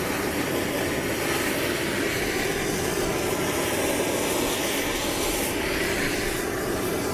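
Handheld blowtorch burning with a steady hiss as its flame melts the surface of a block of frozen Coca-Cola.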